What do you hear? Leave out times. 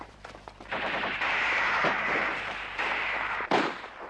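Gunfire in a firefight.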